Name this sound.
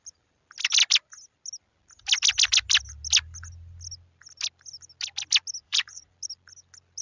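chirping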